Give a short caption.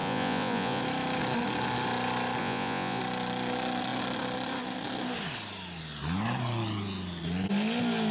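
Drag car's engine revving hard, the revs rising and falling quickly over and over.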